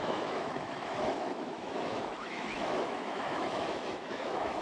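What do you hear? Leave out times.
A snowboard sliding down snow with the rider sitting on it: a steady rushing scrape of the board on snow mixed with wind on the helmet camera's microphone.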